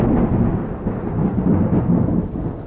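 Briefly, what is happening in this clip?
Thunder.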